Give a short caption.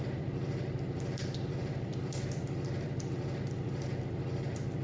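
Steady low hum.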